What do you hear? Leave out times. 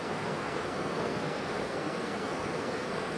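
Muddy flash-flood torrent rushing in heavy rain after a cloudburst, a loud steady noise of water.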